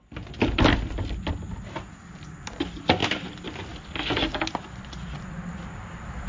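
Plywood sheets being lifted and handled on sawhorses: scattered knocks, scrapes and clatters of wood, a few sharper ones about half a second in and around the middle. A steady, high-pitched insect drone runs underneath.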